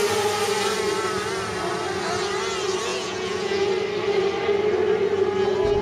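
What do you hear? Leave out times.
Several Formula 500 winged sprint cars' engines running hard together around a dirt speedway as a steady high engine drone.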